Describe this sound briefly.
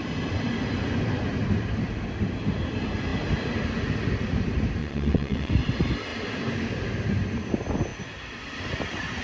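NS double-deck electric passenger train running in along the platform.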